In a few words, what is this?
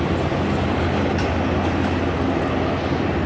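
hovercraft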